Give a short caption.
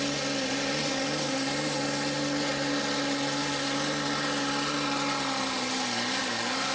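Turbocharged diesel engine of an International Harvester Pro Farm pulling tractor running at full throttle under heavy load while dragging the sled.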